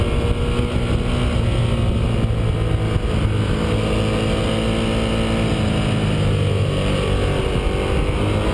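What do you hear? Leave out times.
Ducati 1198S's L-twin engine running hard on track, heard close from a fairing-mounted camera, its note rising and falling again and again with the throttle, over steady wind rush.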